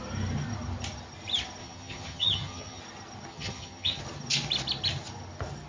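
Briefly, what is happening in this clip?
Ducklings peeping: short, high chirps, often in twos or threes, scattered through, with a few sharp clicks in between.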